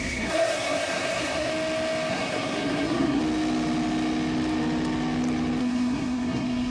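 Live rock band playing loud through a festival PA: the singer holds one long note that falls away about three seconds in, over sustained electric guitar chords.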